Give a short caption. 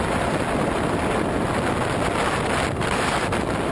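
Airflow buffeting the onboard microphone of an RC model aircraft in flight.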